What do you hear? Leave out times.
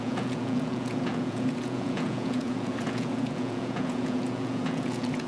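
Magic Chef 20-pound washing machine in its wash phase: the motor hums steadily while water churns and splashes in the tub.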